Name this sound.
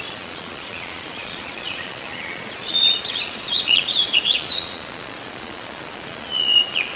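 bird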